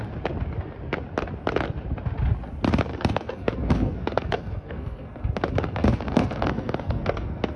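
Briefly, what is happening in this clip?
Aerial fireworks display.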